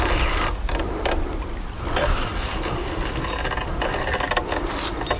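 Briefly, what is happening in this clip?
Spinning reel being cranked.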